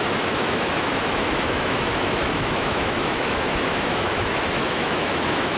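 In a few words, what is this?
creek rapids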